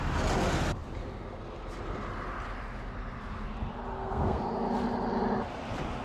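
Diesel wrecker engine idling close by, cut off abruptly after about a second and a half. Then steady road noise, with a louder vehicle going past about four and a half seconds in.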